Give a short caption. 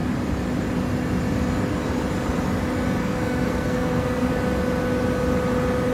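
Horizontal fiber baling press running.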